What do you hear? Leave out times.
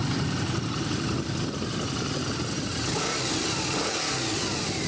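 Several motorcycles riding past, their engines running and revving.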